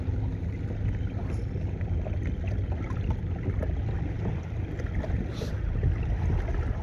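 Water lapping and splashing against a kayak moving through the water, with a steady low wind rumble on the microphone.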